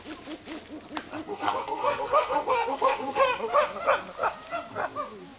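Chimpanzee pant hoots: a rapid series of short rising hoots that builds to louder, higher calls about one and a half seconds in, eases off, then starts up again near the end.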